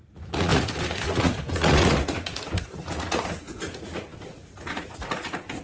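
A cat vocalizing to ask for food, mixed with clicking and rustling noises; the loudest stretch is about one and a half seconds in.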